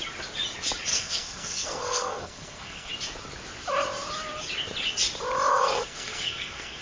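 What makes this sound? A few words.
dog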